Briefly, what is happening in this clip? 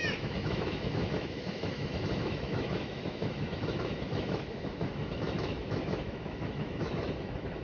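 JR Tokaido Line local electric commuter train running along the tracks.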